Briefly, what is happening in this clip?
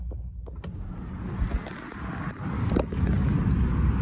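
Getting out of a car in a parking lot.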